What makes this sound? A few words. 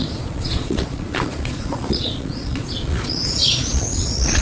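bird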